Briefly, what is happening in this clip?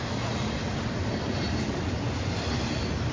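Double-stack intermodal container well cars rolling past, their steel wheels rumbling and clacking over the rails.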